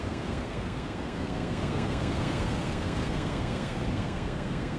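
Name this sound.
whitewater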